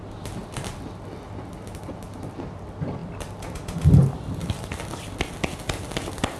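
Close, small crackling clicks of someone chewing a soft cherry-filled donut, getting busier in the second half, with one short low sound about four seconds in that is the loudest moment.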